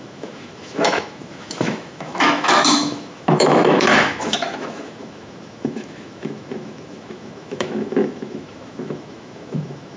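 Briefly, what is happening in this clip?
Handling noise from fitting a nylon ratchet hose clamp onto a rubber fuel hose: scattered clicks, knocks and scrapes of plastic and metal.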